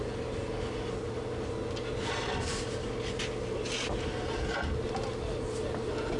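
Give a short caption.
A 2x6 wooden board knocking and scraping against a workbench as it is handled.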